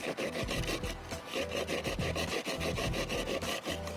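Korda bait grinder being twisted by hand, its teeth crushing pop-up boilies into fine crumbs: a rapid crunching rasp in bouts with short pauses between twists.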